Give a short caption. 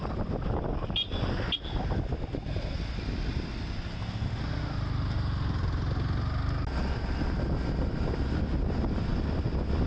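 Motorcycle riding on the road: steady engine and road noise with a heavy low-end haze like wind on the microphone.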